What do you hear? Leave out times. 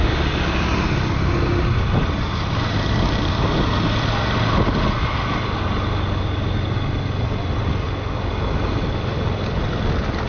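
Motorcycle riding along a dirt road, its engine running steadily under a loud, even rush of road and wind noise.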